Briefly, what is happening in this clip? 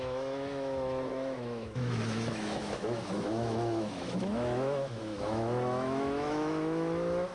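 MG Metro 6R4 rally cars' 3-litre V6 engines revving hard, the pitch climbing and dropping again and again with throttle and gear changes.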